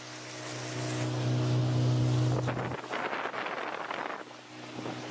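Speedboat engine running with a steady drone that swells, then drops out about two and a half seconds in, giving way to a loud rush of water and wind before the drone comes back near the end.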